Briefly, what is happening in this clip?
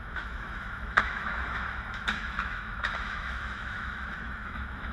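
Ice hockey play: skate blades scraping on the ice over a steady rink hiss, with a few sharp clacks of sticks and puck.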